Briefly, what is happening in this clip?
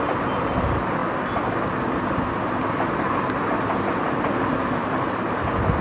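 Steady background rumble with hiss, heaviest in the low end, with no distinct events.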